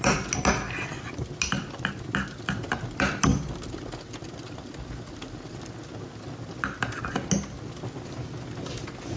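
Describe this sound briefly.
A small metal spoon clinking and scraping against a ceramic pot of melted chocolate as it is stirred and lifted. The clinks come in several clusters of light taps, with quiet gaps between them.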